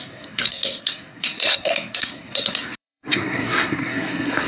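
Metal spoon clinking and tapping against a glass jar while scraping out tomato paste, a quick irregular run of sharp clinks. After a brief break about three seconds in, a softer scraping rustle follows as diced carrots slide off a wooden cutting board into the cauldron.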